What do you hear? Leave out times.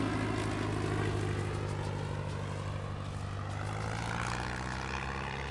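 Single-engine propeller floatplane flying low overhead and passing away behind.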